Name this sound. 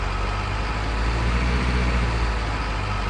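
truck engine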